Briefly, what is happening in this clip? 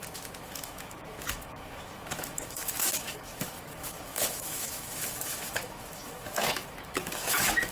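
Sealed trading-card packs and cardboard hobby boxes being handled: scattered taps, clicks and crinkles as packs are pulled from the box and stacked on the table.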